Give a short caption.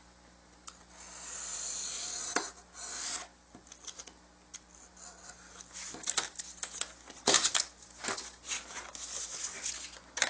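A craft knife drawn through paper along a straight edge.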